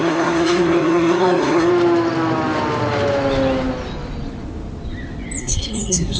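Channel logo sting: a rumbling drone with a pitched hum gliding slowly down in pitch, then high bird chirps over the fading rumble in the second half.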